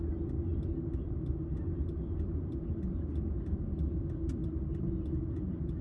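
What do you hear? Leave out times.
A car's engine and tyre noise heard from inside the cabin while driving steadily on a city road: a constant low rumble with a steady droning hum.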